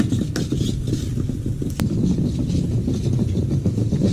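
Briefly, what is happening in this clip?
Skateboard wheels rolling over a paver patio with a low rumble and clicking at the joints, broken by the sharp pops, flicks and landings of shuv-it tricks.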